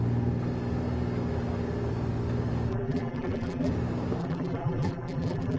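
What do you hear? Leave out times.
Kawasaki Mule Pro-FXT side-by-side's three-cylinder gasoline engine running steadily under light load as the vehicle rolls along a dirt trail, heard from inside the cab.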